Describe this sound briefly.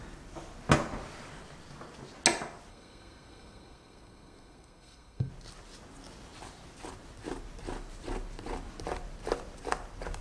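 Pastry brush dabbing and stroking glaze over a crisp baked lattice pie crust: a long run of soft, irregular crackly ticks.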